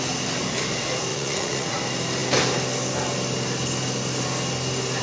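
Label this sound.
mechanical hum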